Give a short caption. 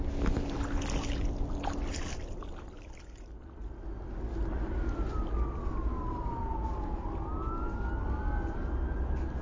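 A distant siren wailing, its pitch slowly rising, falling and rising again, over a steady low rumble.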